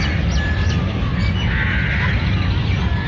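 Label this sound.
crow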